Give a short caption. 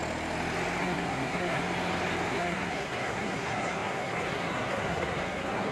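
John Deere 5310 tractor's three-cylinder diesel engine running under load while levelling soil. The revs rise and fall several times, and a whine follows the engine speed.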